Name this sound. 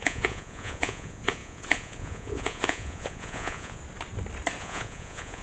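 animal chewing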